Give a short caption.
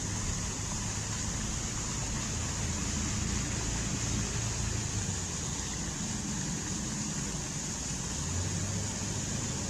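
Fountain water jets splashing steadily into the pool, a constant hiss of spray.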